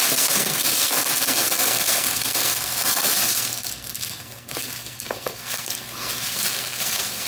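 A clear plastic bag crinkling and rustling as a folded jersey is handled and pulled out of it. The crinkling is busiest for the first three seconds or so, then turns softer with scattered rustles.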